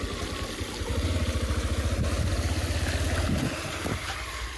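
Road noise while cycling through a waterlogged street: a low rumble of traffic and wind, louder from about a second in until near the end, with a few brief knocks along the way.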